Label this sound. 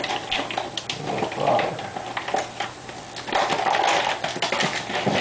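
food breading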